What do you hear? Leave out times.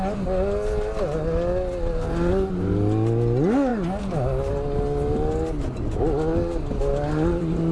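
Yamaha XJ6's 600 cc inline-four with a straight-pipe exhaust, revved hard in three sharp throttle blips to lift the front wheel for a wheelie. Between the blips the engine pitch rises and falls as the bike pulls away and slows.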